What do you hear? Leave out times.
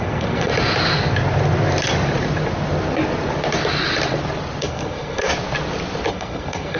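Steel lock pick and tension wrench working in the keyway of a Master Lock No. 570 padlock: irregular sharp metallic clicks and ticks as the pick works the pins.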